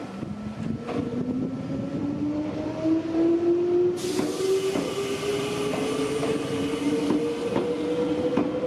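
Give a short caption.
Mizuma Railway 1000 series electric trains pulling out in turn.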